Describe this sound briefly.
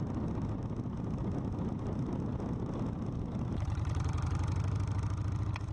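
A 1999 Harley-Davidson Sportster 1200C's air-cooled Evolution V-twin running under way, mixed with wind noise on the bike-mounted microphone.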